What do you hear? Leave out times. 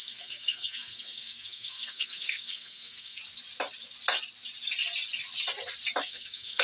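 Garlic and onion sizzling in oil in a metal wok, a steady hiss, with irregular clicks and scrapes of a metal spoon stirring against the pan.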